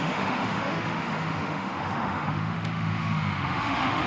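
Steady road traffic noise, with the low hum of a vehicle engine that swells and fades.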